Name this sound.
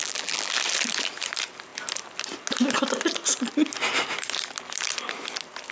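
snack wrapper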